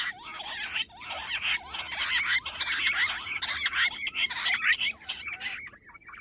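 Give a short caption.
Rock bush quails calling: a dense, rapid chatter of harsh notes.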